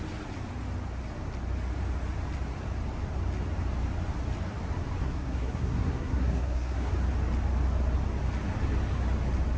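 Steady low rumble of a sightseeing boat's engine mixed with the rush of churning seawater, getting somewhat louder over the seconds.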